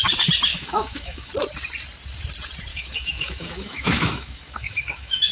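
Filled sacks of harvested corn being handled and loaded onto a wooden carabao cart: scattered knocks and rustles, with one loud thump about three and a half seconds in. Short high chirps, like a bird's, come near the start and again near the end.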